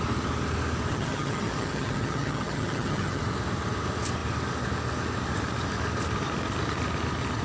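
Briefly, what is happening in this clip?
Diesel engine of a large wooden river passenger boat running with a steady low drone while the boat is under way.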